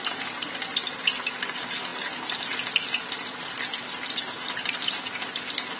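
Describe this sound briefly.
Coated chicken breast pieces frying in hot oil in a frying pan: a steady sizzle with scattered sharp crackles and pops, slowly growing louder as more pieces go into the oil.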